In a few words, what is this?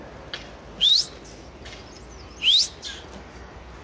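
bird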